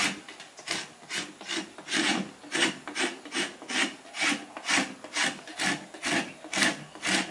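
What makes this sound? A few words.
bark scraping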